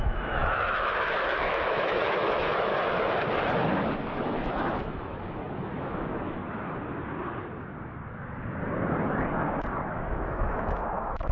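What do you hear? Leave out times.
Formation of F-5E Tiger II jets, each with two J85 turbojets, passing overhead.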